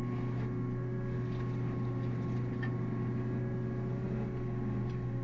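Takeuchi TB285 excavator's diesel engine running steadily at working speed, driving a Blue Diamond severe duty rotary cutter through brush and small softwoods. It makes an even, loud machine hum with a constant whine over it and a few faint ticks.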